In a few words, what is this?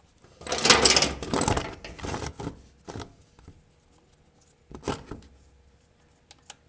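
drain plug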